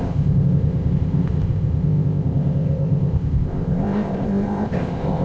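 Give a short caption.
VW Scirocco 1.4 TSI turbocharged four-cylinder engine heard from inside the cabin, accelerating from first gear.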